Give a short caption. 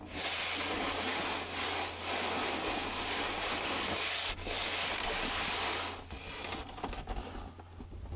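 Fingertips tapping and drumming on the plastic housing of a Canon PIXMA printer, with a heavy thudding close to the microphone.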